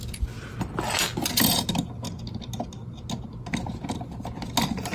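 Scattered light metallic clicks and clinks from a wall outlet's steel mounting strap and hand tools being handled at the electrical box, with sharper clicks just after the start and about a second in.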